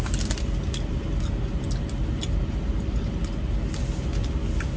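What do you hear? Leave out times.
Semi truck's diesel engine idling, a steady low rumble inside the cab.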